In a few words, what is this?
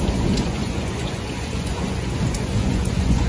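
thunder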